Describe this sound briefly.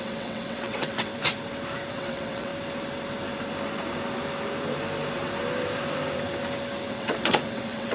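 Tractor engine running steadily as heard inside the cab while it pushes a front snow plough blade, a constant drone with a steady whine. A few sharp clicks and knocks break in.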